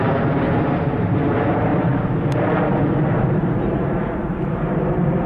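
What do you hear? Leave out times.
Airliner engines running loud and steady.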